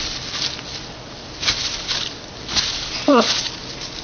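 Blue-and-gold macaw rubbing against and thumping a blanket in male mating motions: a few irregular scuffing rustles of feathers and cloth. Near the end a person gives a short 'ugh'.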